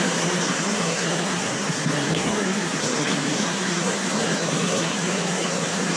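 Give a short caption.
Steady hiss of aquarium water circulation and filtration equipment, with a few faint clicks.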